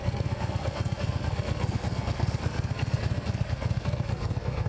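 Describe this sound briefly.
The air-cooled Twin Cam 110 V-twin of a 2013 Harley-Davidson CVO Road King idling steadily through a Cobra aftermarket exhaust, with no revving.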